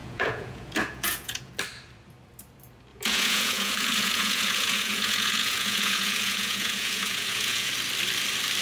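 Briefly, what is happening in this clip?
Scattered sharp clicks and knocks as chickpeas are loaded into the plastic bowl of a small food processor.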